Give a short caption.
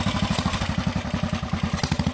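Vintage trials motorcycle engines running at low revs, the throttle blipped so the revs rise and fall in short surges as the bikes crawl over rough ground.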